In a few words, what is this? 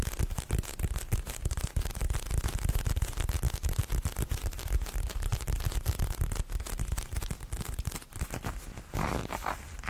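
photo album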